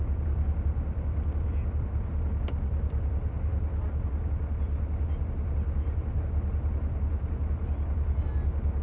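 Navy assault craft's engines running steadily underway: a constant low rumble, with a faint click about two and a half seconds in.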